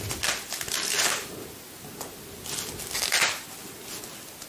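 Foam packing wrap and tape being pulled and torn open by hand: a few short crinkling rustles, the sharpest a little past three seconds in.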